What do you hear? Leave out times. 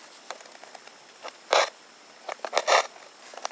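Embroidery needle and thread drawn through cotton fabric stretched taut in a hand-embroidery hoop.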